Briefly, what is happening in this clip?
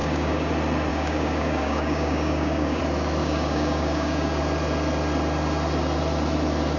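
An engine running at a steady, unchanging speed.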